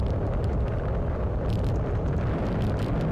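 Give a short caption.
Wind buffeting the microphone of a camera on a road bicycle moving at racing speed: a loud, steady rush with no let-up.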